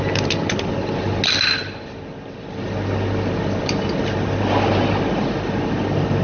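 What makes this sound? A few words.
lathe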